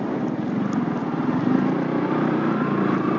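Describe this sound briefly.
Motorcycle on the move: the engine running under a steady rush of road and wind noise.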